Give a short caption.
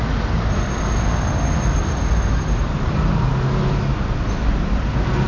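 Steady city street traffic: cars and buses running past.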